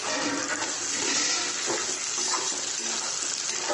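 Bell pepper strips sizzling loudly in hot oil and onion masala in a steel kadhai over high flame. A steel spatula stirs through them and scrapes against the pan a few times. The sizzle jumps up just after the start and stays steady.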